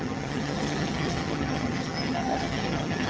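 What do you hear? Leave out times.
A Hyundai crawler excavator's diesel engine runs steadily under load while the machine digs.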